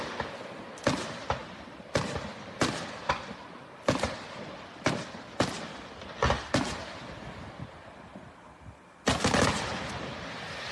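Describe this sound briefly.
Aerial fireworks display: an irregular series of sharp bangs from bursting shells, some in quick clusters, each trailing off in echo.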